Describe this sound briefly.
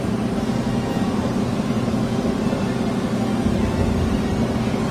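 Steady loud low rumble inside the Indiana Jones Adventure dark ride.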